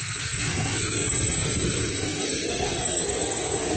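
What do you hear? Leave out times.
Model jet turbine of a 1:4 scale F-104 Starfighter replica running on the ground: a steady jet rush with a thin high whine, swelling and easing slowly.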